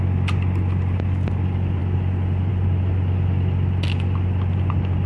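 A steady low mechanical hum, like an idling engine, with a few sharp clicks and crackles from a plastic soda bottle being bitten and carried by a dog.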